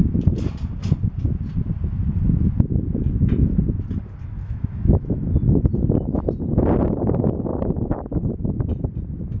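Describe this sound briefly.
Metal spa dolly and hot-tub slider knocking and clanking irregularly as the tipped hot tub is shifted and levered on it, over a continuous low rumble.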